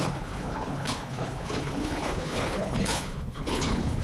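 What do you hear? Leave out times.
Hitachi traction elevator (Build Ace Quality 80 II) car doors sliding closed after a floor button is pressed, with three sharp clicks over a steady low hum.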